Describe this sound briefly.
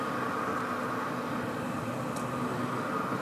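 Pellet grill's fan running with a steady hum while the lid is open and the grill is at cooking temperature, with a few light clicks of metal tongs against the grill grate.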